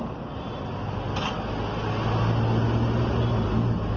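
Road traffic going by, with a motor vehicle's engine hum building through the middle and easing off near the end. There is a single light click a little over a second in.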